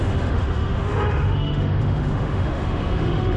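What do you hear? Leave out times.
Busy city road traffic: a steady rumble of engines and tyres.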